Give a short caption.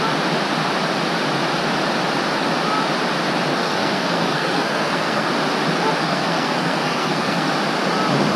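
Steady rush of river water pouring over a weir.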